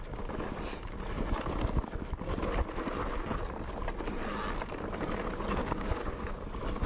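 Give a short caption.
Mountain bike riding down a rough dirt trail, tyres and frame rattling with a constant run of small irregular knocks over roots and rocks.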